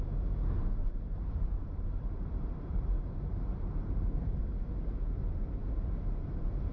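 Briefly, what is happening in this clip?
Steady low road rumble of a car driving at speed on an expressway, with no change in pace.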